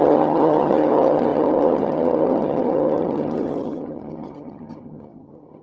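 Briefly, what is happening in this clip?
Turntable (lazy susan) under a poured-paint tile spun by hand.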